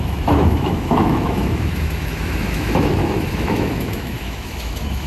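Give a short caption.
Large diesel coach bus running as it rolls off a ferry ramp and passes close by, a steady low engine rumble.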